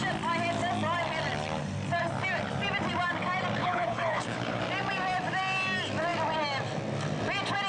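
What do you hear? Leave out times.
Speedway solo motorcycles racing around a dirt oval, their engines rising and falling in pitch again and again as the riders open and shut the throttle through the bends and down the straights.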